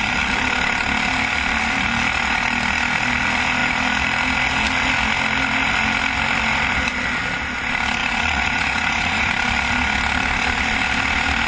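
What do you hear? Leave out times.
Go-kart engine running hard, heard close up from the kart itself, with wind noise over it.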